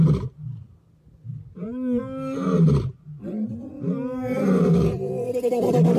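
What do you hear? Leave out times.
Lion's roaring bout: about five long, deep roars.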